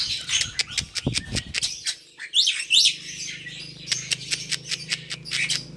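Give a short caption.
Black-winged mynas (jalak putih) calling.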